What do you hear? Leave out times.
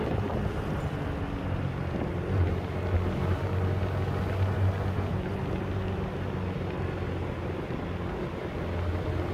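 Yamaha R15 V2's single-cylinder four-stroke engine running under way inside a road tunnel, over a steady rush of road and wind noise.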